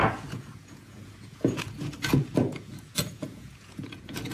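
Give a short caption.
Hand-handling of a Klippan seat belt retractor's small plastic and metal parts on a wooden bench.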